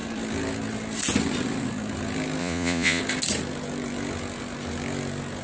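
Beyblade spinning tops whirring steadily on a plastic stadium floor, with sharp clicks of tops striking each other or the stadium wall about a second in and twice around three seconds.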